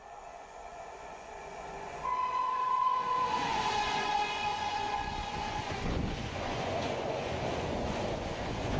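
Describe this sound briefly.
Express passenger train passing through at about 130 km/h. A short locomotive horn blast comes first.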